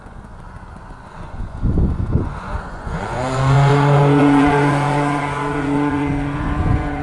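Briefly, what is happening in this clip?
The O.S. .40 nitro glow engine and propeller of a radio-controlled snow plane running at full throttle in flight.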